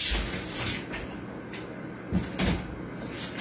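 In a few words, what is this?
kitchen handling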